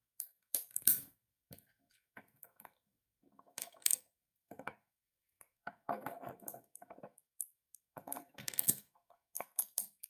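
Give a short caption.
Small plastic Lego bricks and Technic pieces being handled and pressed together, giving irregular sharp clicks and short clattering runs of clicks.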